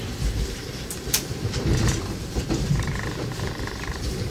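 A train running nearby with a low, steady rumble and a few faint clicks.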